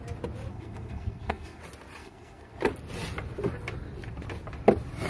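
Air filter housing lid being handled: scattered light clicks and knocks, two of them louder, with a few brief rustling scrapes.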